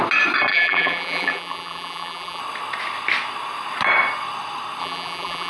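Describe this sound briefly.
Cooking ingredients going into a metal pressure cooker of water.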